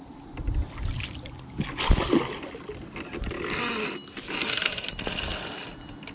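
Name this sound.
fish splashing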